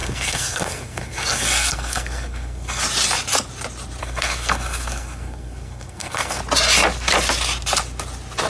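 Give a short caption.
Pages of a handmade journal being turned one after another: stiff coffee- and tea-stained paper sheets rustling and flapping softly, with hands brushing over the pages.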